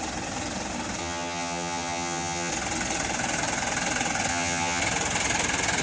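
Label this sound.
minibus engine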